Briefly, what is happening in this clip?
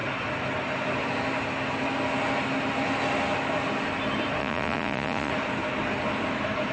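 Electric wet grinder running steadily, its motor humming under a constant grinding noise as it grinds idli-dosa batter.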